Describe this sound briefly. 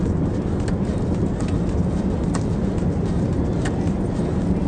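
Steady low roar of an Airbus A380's cabin in cruise flight, the engine and airflow noise heard from a passenger seat. A few faint clicks come from a seatback tray table being handled.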